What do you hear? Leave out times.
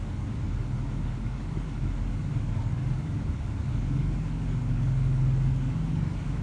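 Low, steady engine rumble of a motorcycle moving slowly nearby.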